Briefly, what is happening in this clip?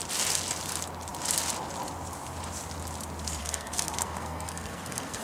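Polythene sheeting of a polytunnel rustling and crinkling as it is handled, lifted and pushed aside, with many irregular small crackles.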